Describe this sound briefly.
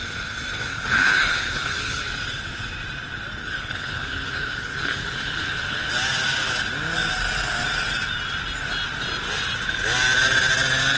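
A massed pack of enduro dirt bikes riding past, their engines blending into a steady buzzing drone.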